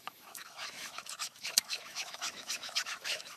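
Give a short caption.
Fork beating pumpkin, cream and egg together in a wooden bowl.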